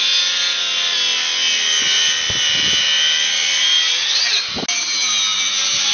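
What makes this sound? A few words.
circular saw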